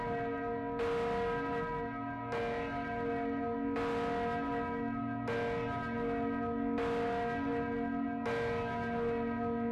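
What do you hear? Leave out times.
A large swinging church bell tolling for a funeral.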